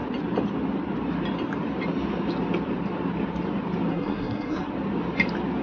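A few faint small clicks of a wire being handled and fitted into a terminal on an amplifier board, over a steady background noise.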